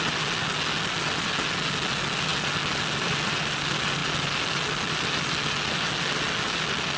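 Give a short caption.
Cessna 172N in flight, heard from outside the cabin: a steady rush of airflow over the microphone with the four-cylinder Lycoming engine and propeller droning underneath.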